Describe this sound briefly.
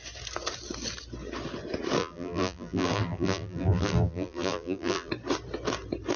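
A mouth crunching and chewing powdery, crushed refrozen ice.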